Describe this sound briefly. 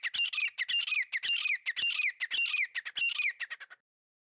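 Francolin calling.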